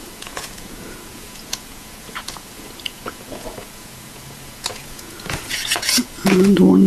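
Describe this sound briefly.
Small scissors snipping loose thread ends off stitched chiffon ribbon.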